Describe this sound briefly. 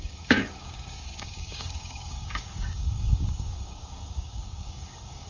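Work noise from opening up an in-ground barbacoa pit.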